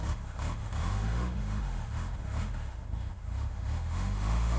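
Engine of a lifted first-generation Toyota 4x4 pickup revving under load as it crawls up a wet rock ledge, rising and falling in pitch a few times and growing louder.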